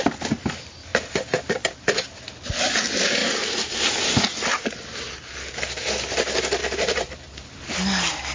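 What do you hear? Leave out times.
Electric drill with a paddle mixer stirring concrete in a plastic bucket, its motor whine steady but dipping briefly in pitch as the load changes.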